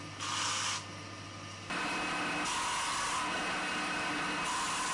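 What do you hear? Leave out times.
Power-tool and hand-tool noise of soapstone being worked: a machine running while a tool scrapes and rubs against the stone, starting and stopping abruptly several times.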